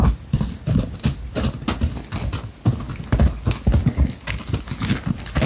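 Gotland pony walking through snow: soft, irregular hoof thuds and crunches, a few a second, getting louder near the end.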